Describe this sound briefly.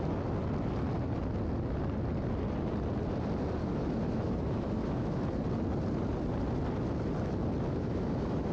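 Caterham 420R's four-cylinder engine running at racing speed, heard from the open cockpit with wind buffeting the microphone; loud and steady throughout.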